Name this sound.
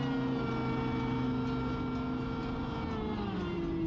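jet boat engine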